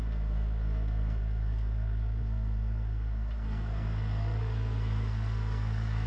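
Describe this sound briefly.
Diesel engine of a Komatsu PC60 hydraulic excavator running steadily as it works.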